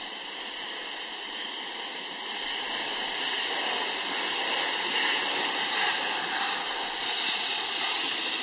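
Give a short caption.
Saxon IV K narrow-gauge steam locomotive 99 1594-3 moving off with its cylinder drain cocks open, a steady hiss of steam that grows louder as it comes closer.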